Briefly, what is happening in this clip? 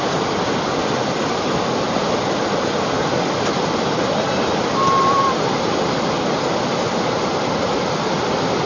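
Mountain waterfall rushing over rock.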